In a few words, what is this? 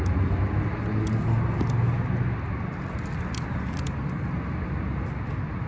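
traffic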